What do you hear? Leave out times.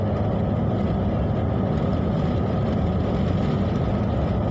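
Steady engine and road noise of a car driving along a highway, heard from inside the cabin, an even low rumble with a faint steady whine.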